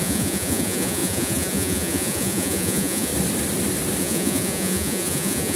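Steady rush of a waterfall: an even, unbroken noise of falling water.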